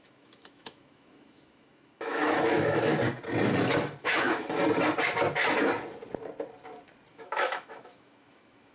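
Paper trimmer's sliding blade cutting through a sheet of business-card stock: a rough scraping rasp that lasts about four seconds, with a short second scrape near the end.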